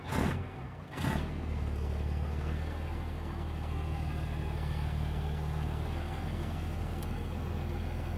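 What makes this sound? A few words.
truck engine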